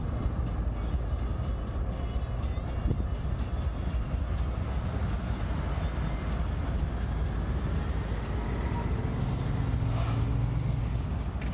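Freight train passing on an elevated bridge: a steady low rumble as the CSX diesel locomotive goes by, followed by the tank cars rolling. A stronger low hum rises briefly near the end.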